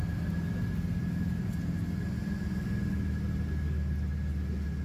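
Steady low engine and road rumble of a moving motor vehicle, with a faint thin high whine over it.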